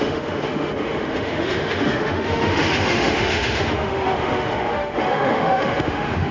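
CN GP9 diesel switcher locomotive rolling slowly past, its EMD 16-567 two-stroke diesel engine running, with its wheels on the rails.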